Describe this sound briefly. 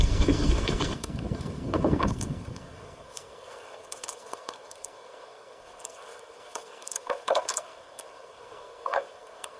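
Wire stripper/crimper and solar panel wire leads being handled.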